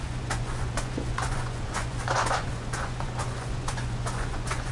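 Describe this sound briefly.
Rapid, irregular plastic clicking as a Gigaminx puzzle's layers are turned, mixed with soft catches of juggling balls, over a steady low hum.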